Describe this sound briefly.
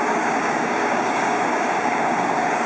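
Airbus A380's four Rolls-Royce Trent 900 turbofan engines running at taxi power: a steady jet rush with a faint constant whine underneath.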